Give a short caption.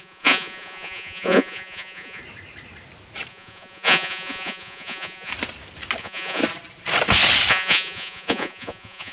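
Irregular sharp cracks and rustling crashes of a pole-mounted harvesting sickle cutting oil palm fronds, with the cut fronds falling through the leaves. Under them runs a steady high insect drone.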